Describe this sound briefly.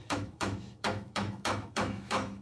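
Steel hammer driving a cable staple over electrical wire into a wooden stud.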